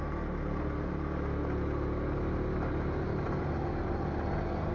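Harley-Davidson V-twin motorcycle engine running at a steady pitch while riding along a gravel road.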